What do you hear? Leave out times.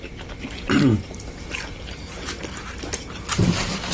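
Close-miked biting and chewing of a carne asada quesadilla in a flour tortilla, with soft wet mouth clicks and small crunches.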